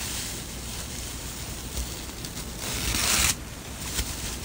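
Sparkly acrylic scrubber yarn rasping as it is pulled through the crocheted fabric. A short scraping pull a little after two and a half seconds in grows louder and stops abruptly, over faint rustling of the scrubber being handled.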